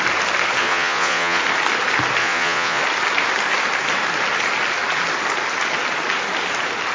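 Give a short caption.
Audience applauding.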